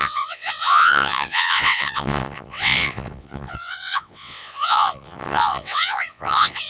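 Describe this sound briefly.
Two young women screaming and laughing on a reverse-bungee slingshot ride while it flings them through the air: long, high, wavering screams broken by short gasps and laughs.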